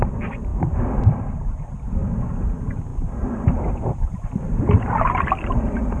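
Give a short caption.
Underwater water noise heard through a camera's waterproof housing: a muffled, uneven rumble and gurgle of water moving past the camera as it is swept along.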